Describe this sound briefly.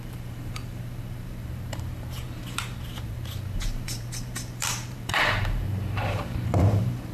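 Hands handling an iPhone 8 Plus: light clicks and taps.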